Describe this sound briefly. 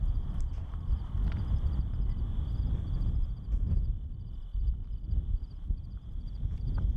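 Wind buffeting the microphone in uneven gusts.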